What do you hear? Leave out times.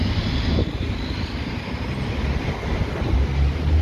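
Street traffic and running vehicle engines, a steady noisy rumble.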